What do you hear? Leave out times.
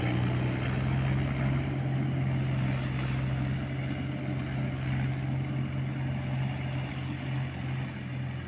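Mahindra 265 DI tractor's three-cylinder diesel engine pulling a loaded trolley of sand.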